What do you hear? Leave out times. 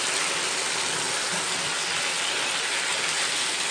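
Chicken and sweet pumpkin pieces sizzling in oil in a frying pan, a steady hiss.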